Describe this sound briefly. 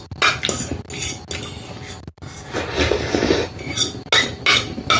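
Metal cutlery clicking and scraping against a bowl of noodles in many quick, irregular strikes, with stretches of slurping from the bowl.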